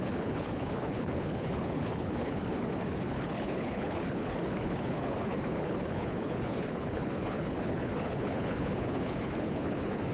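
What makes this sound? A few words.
boat wind noise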